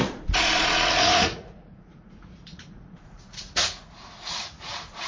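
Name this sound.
power drill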